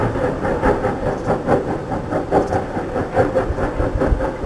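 Steam locomotive running, with a quick, even beat of chuffs, about five a second.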